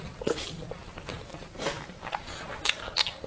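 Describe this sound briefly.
Close-miked eating of a soft layered cake: wet mouth sounds and chewing, with short clicks and scrapes of a spoon in a plastic tub.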